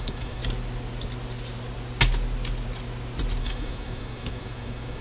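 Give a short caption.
A few separate keystrokes on a computer keyboard, sparse taps rather than fast typing.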